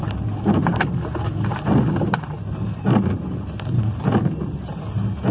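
Low rumble inside a vehicle cab, swelling and easing about once a second, with faint scattered ticks above it.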